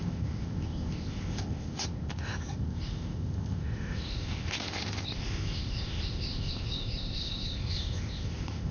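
Brass spirit burner being handled: a few light, sharp metallic clicks as its lid comes off and its screw cap is gripped and twisted, over steady outdoor background noise. About two-thirds through, a quick run of high ticks, about six a second, lasts for about two seconds.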